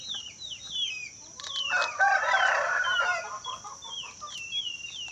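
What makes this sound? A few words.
rooster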